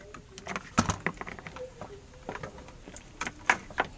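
Scattered plastic clicks and knocks as a hair straightener's power cord and plug are handled for plugging in. The loudest click comes about a second in, with a few more in the last second and a half.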